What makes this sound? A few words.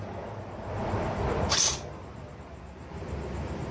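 airsoft rifle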